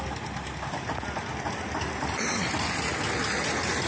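Eicher 241 tractor's diesel engine running steadily as its front loader bucket works into a sand pile, with a short clatter about two and a half seconds in.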